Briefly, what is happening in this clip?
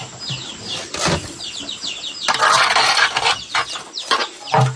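Chickens clucking and calling.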